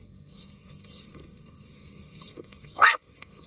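Nine-week-old Bolonka puppy giving a single short bark about three seconds in, rising and falling in pitch.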